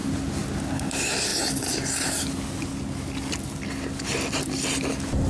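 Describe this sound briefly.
Eating sounds: a spoon scraping rice in a bowl, with chewing and small clicks.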